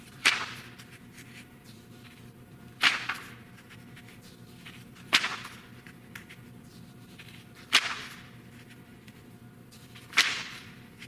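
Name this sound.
page turning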